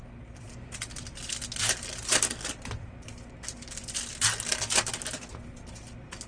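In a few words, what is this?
card packs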